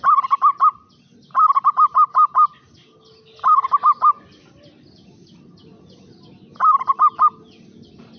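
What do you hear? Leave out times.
Zebra dove (Javanese perkutut) cooing.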